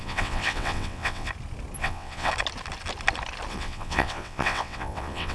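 Mountain bike clattering and rattling over loose rocks on a descent, with many irregular sharp knocks. A steady low wind rumble buffets the microphone underneath.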